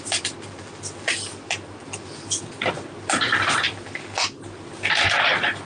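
Hands handling cardstock and paper on a scrapbook page: a run of small clicks, taps and crinkling rustles, with one sharp tap about four seconds in and a longer paper rustle near the end.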